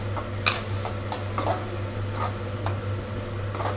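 Metal spoon stirring vegetables in an aluminium kadai, scraping and knocking against the pan about seven times at irregular intervals, over a steady low hum.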